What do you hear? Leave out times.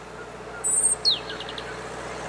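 European robin singing.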